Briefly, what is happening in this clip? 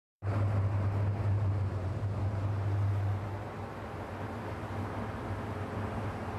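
Electric pedestal fan running, its airflow rushing over the microphone as a loud, steady noise with a low hum underneath.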